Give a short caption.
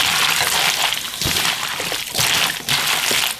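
Gloved hand mixing wet kimchi filling of shredded radish, scallions and chili-flake seasoning in a stainless steel bowl.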